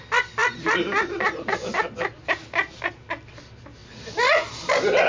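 A group of people laughing hard: quick repeated bursts of laughter that die down about three seconds in, then a louder, higher laugh near the end.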